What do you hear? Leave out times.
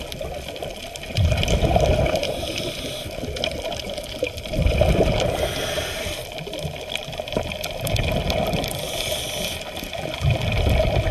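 Underwater water noise picked up by a submerged camera.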